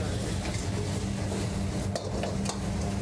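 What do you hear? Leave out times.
Metal ladle scraping and stirring rice in a steel wok, with sizzling and a few sharp clanks of ladle on wok, under a steady low hum.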